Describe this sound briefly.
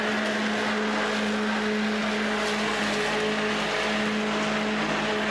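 Lawn mower running steadily at an even pitch while cutting grass.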